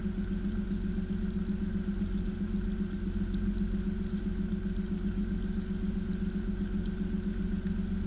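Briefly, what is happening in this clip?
A small boat's motor running steadily with an even hum.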